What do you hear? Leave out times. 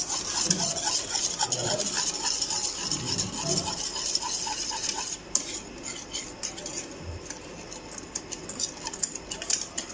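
A metal wire whisk beating spice mix into yogurt in a bowl.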